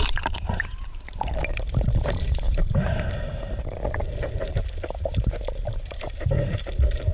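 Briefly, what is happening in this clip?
Muffled underwater rumble and water noise picked up by a submerged camera.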